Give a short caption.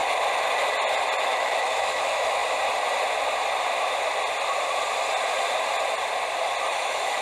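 Model train of a JR Hokkaido KiHa 283 series running on a layout: the steady whir of its motor and wheels on the track, swelling and easing as it passes.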